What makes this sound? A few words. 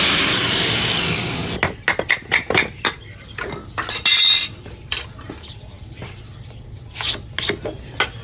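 angle grinder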